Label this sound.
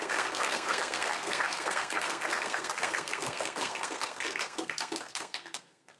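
applause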